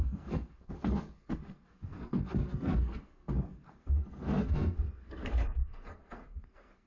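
Handling noise from a cut-off piece of carpet and pad being lifted, shaken and carried: irregular thumps and rustling, about one every second or so. A door is opened near the end.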